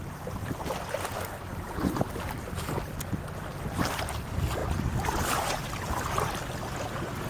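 Light recreational hovercraft running across open water, its engine and ducted fan giving a steady low hum under a hiss of spray, with wind rumbling on the microphone.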